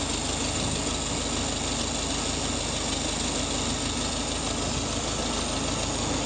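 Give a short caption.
1949 Farmall Super A tractor's four-cylinder gasoline engine running steadily at a constant speed. It runs evenly, with no odd noises.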